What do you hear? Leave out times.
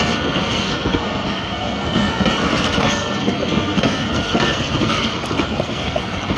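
Pakistan Railways passenger coaches rolling past at speed: a steady rumble with the repeated clack of wheels over rail joints.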